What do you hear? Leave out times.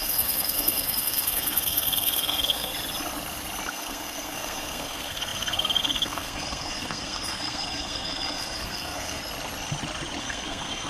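Night insects chirping.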